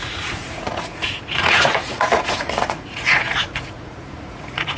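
Hands handling a glossy album photo book: paper sliding and rustling as it is picked up and opened and pages are turned, in a few short spells with small clicks.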